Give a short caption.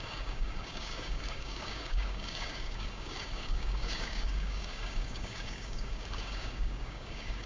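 Water sloshing and lapping against an ATV standing or moving slowly in a flooded pond.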